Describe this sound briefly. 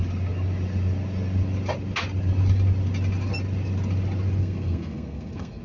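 Vehicle engine and road noise heard from inside the cabin while driving.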